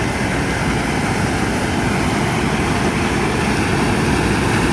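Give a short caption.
New Holland combine harvester running while cutting and threshing oilseed rape: a steady loud machinery noise with a whine. It grows louder as the machine comes past close by.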